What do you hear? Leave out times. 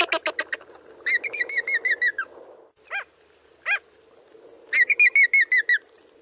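Andean flamingos calling: a string of honking calls, some held with a rise and fall in pitch and some broken into fast rattling pulses, over a faint low murmur.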